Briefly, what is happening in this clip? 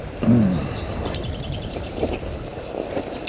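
Steady low rush of a shallow river.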